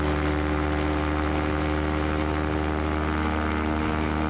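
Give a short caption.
Small aircraft's propeller engine running loud and close.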